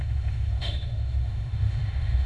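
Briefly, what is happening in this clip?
Steady low rumble of a car driving along a road.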